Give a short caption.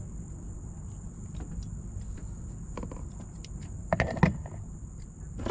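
Steady high-pitched chirring of insects throughout.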